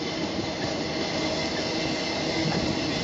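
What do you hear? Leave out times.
Loaded iron-ore wagons of a long freight train rolling past.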